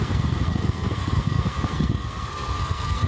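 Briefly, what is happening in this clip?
Motorcycle riding at road speed: wind rumbles on the microphone in gusts.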